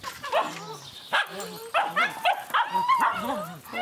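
Cavalier King Charles spaniels barking repeatedly in short, excited calls.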